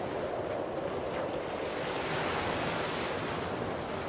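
Surf breaking and washing up a sandy beach, with wind buffeting the microphone.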